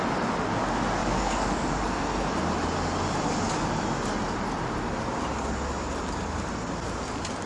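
Steady urban road-traffic noise: a continuous rumble and hiss of passing cars, easing slightly toward the end.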